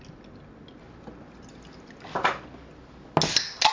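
Soju trickling faintly from a glass bottle into a shot glass, then a beer can cracked open about three seconds in: a sharp pop with a short fizzing hiss, and a second click half a second later.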